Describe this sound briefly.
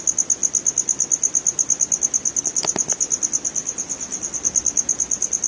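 Crickets chirping.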